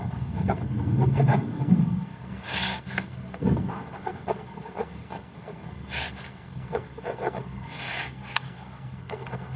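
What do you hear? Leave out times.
Ballpoint pen writing on notebook paper: faint scratching strokes of handwriting, a few louder rasps among them, over a low steady hum.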